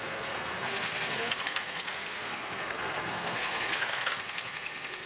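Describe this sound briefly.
Vial powder filling and stoppering machine running: a continuous mechanical clatter full of fine clicks, with glass vials clinking against each other as they are carried through the star wheels and filling station.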